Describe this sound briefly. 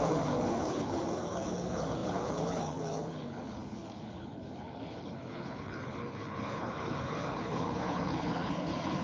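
A field of 410 sprint cars racing on a dirt oval, their 410-cubic-inch V8 engines overlapping and rising and falling in pitch as the cars go by and recede.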